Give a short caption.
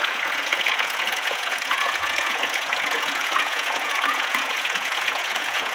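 Steady rain falling on a flooded street, a dense hiss with water running.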